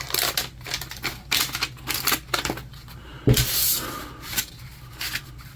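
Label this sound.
card pack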